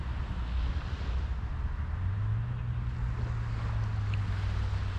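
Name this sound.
ocean waves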